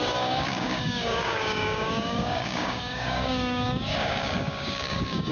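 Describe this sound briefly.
YS 91 SRS glow engine and rotor of an Align T-Rex 700N RC helicopter flying 3D manoeuvres. The engine note dips and climbs back several times as heavy collective pitch from the wide-chord blades loads the engine.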